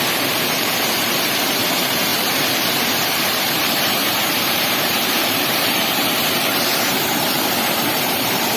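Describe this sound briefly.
Waterfall splashing onto rocks: a steady, unbroken rush of falling water.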